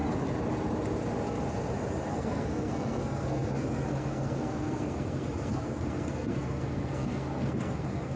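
Pakistan Railways diesel locomotive and passenger coaches passing close by, the engine running with a steady drone. A few sharp wheel clicks over the rail joints come near the end.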